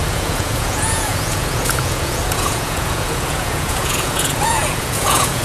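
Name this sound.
monkey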